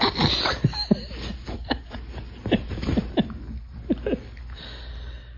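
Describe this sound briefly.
A dog chewing.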